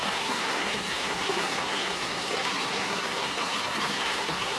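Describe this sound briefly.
Shallow rocky stream running and trickling over stones, steady throughout.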